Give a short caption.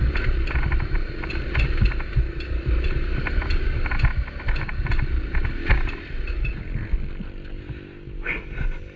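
Motorcycle riding over a rough, slippery trail, its engine running under a heavy rumble with many short knocks and rattles.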